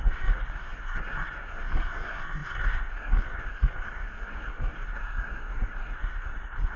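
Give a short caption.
Water rushing down a fibreglass body slide as a rider slides through it, with low thuds and wind on a microphone riding along.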